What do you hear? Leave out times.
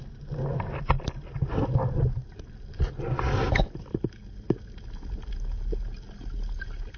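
Underwater water noise picked up by a camera in its housing.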